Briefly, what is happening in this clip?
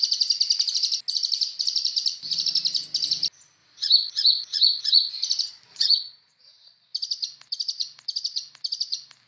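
A male Kolibri Ninja (van Hasselt's sunbird) singing: high-pitched chirps and fast trills in repeated bursts with short pauses between them.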